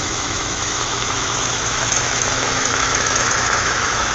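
Breaded pork chops faintly sizzling on an electric indoor grill: a steady hiss with a few small pops.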